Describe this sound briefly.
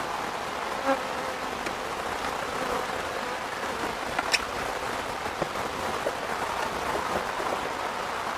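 Honeybees buzzing around an open hive, a steady hum, with a few short sharp clicks of a metal hive tool against the wooden hive boxes.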